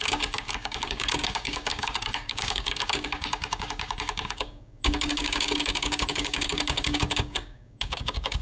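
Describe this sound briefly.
Fast touch typing on Akko 3068 and 3084 mechanical keyboards with Cherry MX Brown switches and thick PBT keycaps: a dense, even patter of key clacks, broken by a few brief pauses.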